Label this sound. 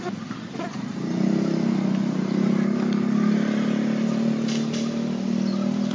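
vehicle engine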